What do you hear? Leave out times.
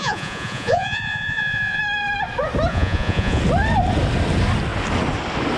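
A person sliding fast down an enclosed high-speed water body slide, water rushing and spraying around the body in the tube.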